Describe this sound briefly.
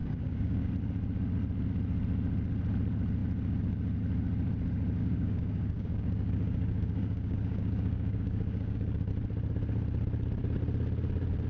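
Harley-Davidson motorcycle's V-twin engine running steadily under way.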